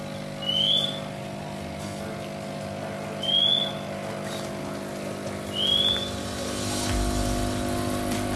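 Electric aquarium air pump (aerator) running with a steady, continuous hum, the noise that makes it a nuisance in a room. Over the hum, a short high chirp that slides upward sounds three times, about every two and a half seconds.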